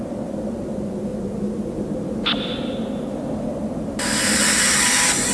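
A low rumble swelling steadily in loudness, with a brief high ping about two and a half seconds in and a loud hiss breaking in near the end.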